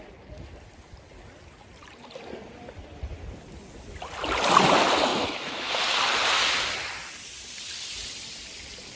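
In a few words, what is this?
waves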